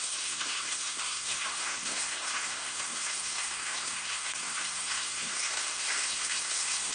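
Crushed onions sizzling as they fry in hot oil in a frying pan, a steady fine crackle, with one sharp click about four and a half seconds in.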